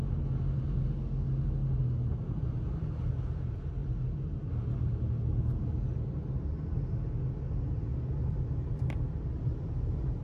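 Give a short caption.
Steady low rumble of a car driving, heard from inside the cabin: engine and tyre noise on a wet, slushy road, with a few faint clicks.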